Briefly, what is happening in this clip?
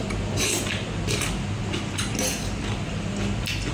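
Close-miked eating of spicy salmon and papaya salad: irregular wet chewing and mouth noises, with a metal spoon clinking and scraping on the tray, over a steady low hum.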